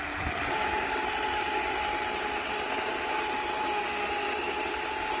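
Ryobi battery-powered chainsaw running and cutting through a fallen tree trunk. It makes a steady electric whine over the rasp of the chain in the wood, and the whine steps up in pitch about half a second in.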